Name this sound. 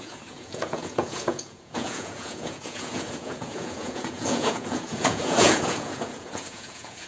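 fabric rustling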